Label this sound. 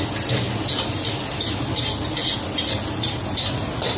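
wok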